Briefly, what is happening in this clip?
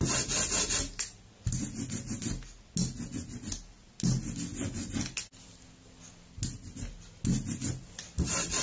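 Hand brayer rolled back and forth over an inked linoleum block, making a rasping hiss on each pass.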